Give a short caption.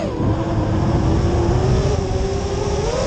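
Realacc X210 FPV quadcopter's 2300 kV brushless motors and three-blade props whining, the pitch rising and falling with the throttle.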